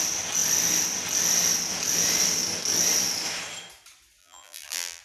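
Ryu RRH 26 rotary hammer boring into a plastered masonry wall with a large core bit: a loud, harsh grinding with a high whine, its level rising and falling as it cuts. It stops about four seconds in, followed by a few brief scrapes and knocks.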